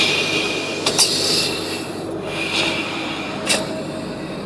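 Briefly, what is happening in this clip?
Crew oxygen mask regulator hissing in a few bursts as the wearer breathes through it, over a steady low hum.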